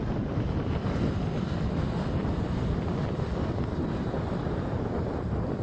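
Loud, steady wind buffeting the microphone on a moving motorcycle, a constant low rush with no clear engine note.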